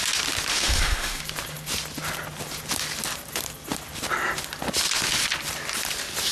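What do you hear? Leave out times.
Fast, irregular running footsteps rustling and crackling through undergrowth.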